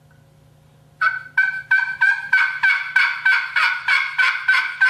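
Holland Custom Calls glass-surface turkey pot call with a dense wood pot, played with a carbon striker. About a second in it starts a steady run of about a dozen raspy hen yelps, roughly three a second.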